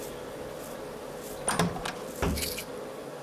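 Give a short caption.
Interior door with a lever handle being opened.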